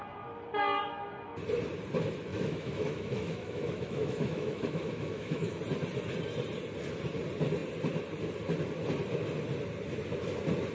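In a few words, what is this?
train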